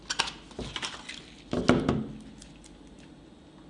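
Small clicks and knocks of hard plastic being handled as a DJI Mavic Air remote controller is pulled from its black molded packaging tray, with one louder clatter a little under two seconds in. The sounds die away about halfway through.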